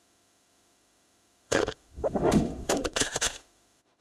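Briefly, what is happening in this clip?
A small camera falling off a banister rail and clattering: one sharp knock.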